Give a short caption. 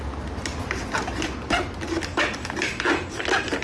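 Plastic water bottle being cut open by hand, the plastic crackling and snapping in quick irregular clicks.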